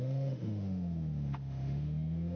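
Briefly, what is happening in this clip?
Performance cars driving off one after another, engines revving up and dropping back in several sweeps. Among them are a BMW M3 saloon's V8 and a BMW M4's twin-turbo straight-six.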